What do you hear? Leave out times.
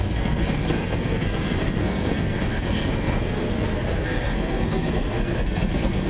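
Cars of a mixed freight train rolling past at close range: a loud, steady rumble and clatter of steel wheels on the rails.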